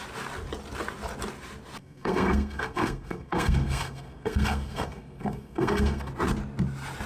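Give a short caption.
Bread dough being mixed by hand in a glass dish: fingers squishing and rubbing the shaggy flour-and-water dough, with taps and scrapes of a plastic dough scraper against the glass.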